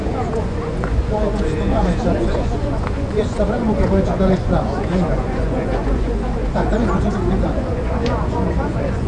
siting not do far from the entrance to inner castle yard
Malbork, Poland, 13 August 2014